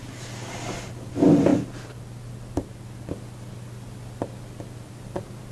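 A ring of small neodymium magnet balls being handled: a short muffled handling noise about one and a half seconds in, then about five sharp, separate clicks as balls snap against each other. A faint steady hum runs underneath.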